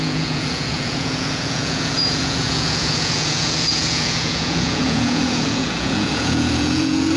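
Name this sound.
bus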